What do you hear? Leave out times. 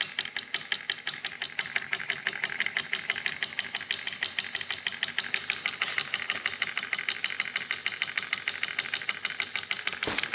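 Homemade solenoid engine running off an 18-volt drill battery.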